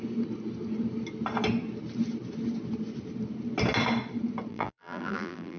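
Spatula and nonstick frying pan clattering as an omelette is turned out onto a ceramic plate: a short clatter about halfway through and a louder one just before the end, over a steady low hum.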